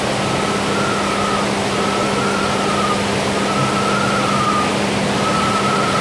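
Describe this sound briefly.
Steady rushing background noise with a faint low hum underneath.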